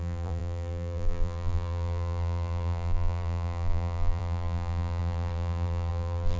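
A 2006 Bryant Evolution two-stage, 5-ton heat pump outdoor unit running in cooling mode: a steady hum from the compressor and condenser fan, with a steady whine over it. It grows louder about one and a half seconds in and eases off near the end, and two light clicks come near the end.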